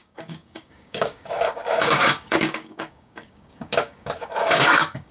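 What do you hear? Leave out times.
Tech Deck fingerboard clacking and rattling on a hard tabletop as it is flicked through flat-ground tricks.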